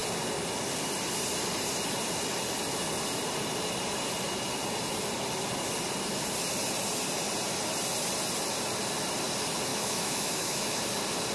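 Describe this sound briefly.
Fighter jet engine noise. Loud jet noise from jets passing overhead.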